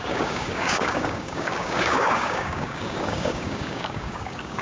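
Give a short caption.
Shallow pond water sloshing and splashing as people wade through it, in irregular swishes.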